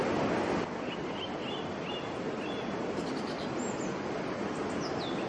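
Steady rush of a mountain waterfall, dropping slightly in level about half a second in, with a small bird chirping in short high calls from then on, one call sliding down in pitch near the end.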